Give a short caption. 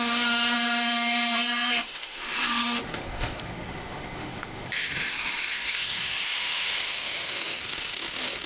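Handheld electric power tool with a metal-cutting disc trimming the sheet-metal roof edge of a vent opening.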